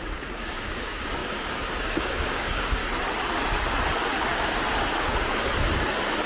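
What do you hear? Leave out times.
Mountain stream cascading over rocks.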